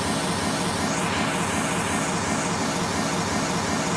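Steady pink noise test signal from a home-theater calibration disc's speaker-pairs test, used to check that the sound from a left and right speaker pair seems to come from directly in the centre. It cuts off abruptly at the end.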